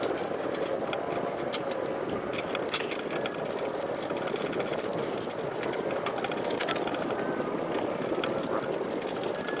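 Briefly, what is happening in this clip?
A screwdriver making small metallic clicks and taps as it turns the screws of a headlight retaining rim, over faint outdoor background noise.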